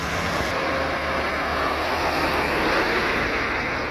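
Road traffic noise: a car passing by on the road, its tyre and engine noise growing louder and easing near the end.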